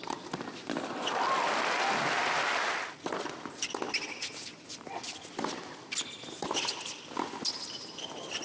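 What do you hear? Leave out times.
Tennis on a hard court: sharp racquet hits on the ball and short shoe squeaks during rallies.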